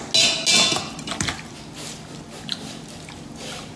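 Two metal forks clinking and scraping against a stainless steel mixing bowl as cooked pork is pulled apart: three sharp ringing clinks in the first second, then only faint soft sounds of the meat being worked.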